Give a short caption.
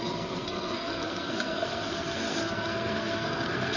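Interior running noise of an Eidan 05 series (N05) Tozai Line subway car: a steady hum and rumble of the moving train.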